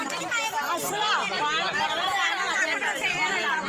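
Speech only: several people talking at once, their voices overlapping.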